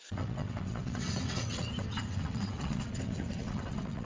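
A steady low engine rumble, like a heavy engine idling, starting a moment after a brief silence.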